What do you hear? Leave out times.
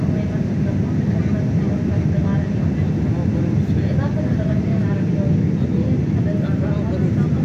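Steady, loud low noise of a jet airliner's cabin in cruise flight: engine and airflow noise carried through the fuselage, with faint passenger voices murmuring underneath.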